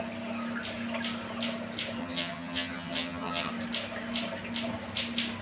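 Aquarium water running with a steady pump hum. From about half a second in comes a regular run of short splashy ticks, about three a second.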